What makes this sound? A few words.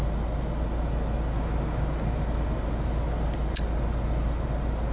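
background noise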